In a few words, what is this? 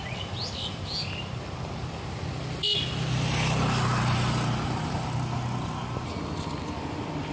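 motorcycle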